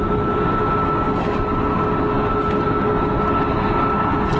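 Boeing 737-8 MAX's CFM LEAP-1B turbofan engines running at low taxi power, a steady engine noise with a constant two-pitched whine.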